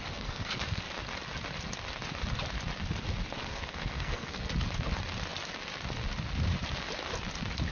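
Heavy rain falling on the sea and an open wooden boat: a steady hiss with many sharp drop ticks close by, over a low gusty rumble that swells a couple of times.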